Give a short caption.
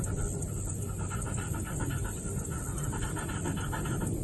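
A German shorthaired pointer panting steadily and faintly.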